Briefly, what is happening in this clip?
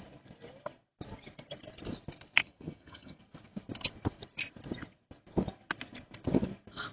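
A sheet of paper being handled, rustled and marked with a pencil: irregular crinkles, scratches and small taps.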